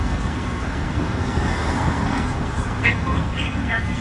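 Street background: a steady low traffic rumble with indistinct voices, and a few short higher-pitched calls about three seconds in.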